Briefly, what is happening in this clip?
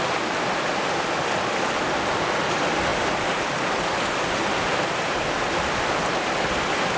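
A fast river rushing over rapids and boulders: a steady, unbroken wash of white water.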